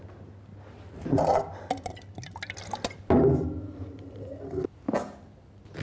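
A clear drinking glass with water in it is picked up, drunk from and set down on a table: liquid sounds and knocks of glass on a hard surface. The loudest knock comes about three seconds in and is followed by a brief ringing.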